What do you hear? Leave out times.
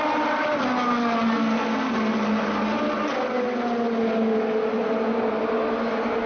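Lamborghini SC63 LMDh race car's twin-turbo 3.8-litre V8 at racing speed, loud. The engine note climbs.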